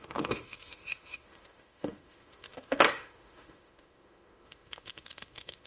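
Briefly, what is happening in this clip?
Sharp metallic clinks and taps from a steel pick working the ball cage out of an original 1960s Federal ball bearing from a Ford Toploader gearbox.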